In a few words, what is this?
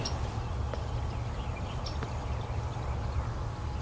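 bird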